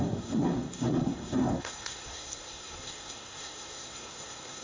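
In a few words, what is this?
bellows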